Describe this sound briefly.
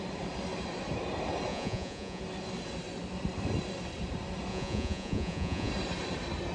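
Union Pacific freight train of empty oil tank cars passing at speed, the steel wheels rumbling on the rails.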